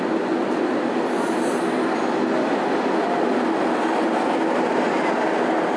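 Train of heritage passenger carriages hauled by steam locomotive R707 rolling past on the rails as it pulls out of the station: a loud, steady rumble of wheels, swelling slightly midway.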